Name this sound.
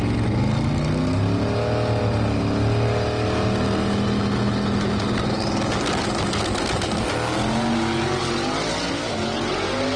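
race car engine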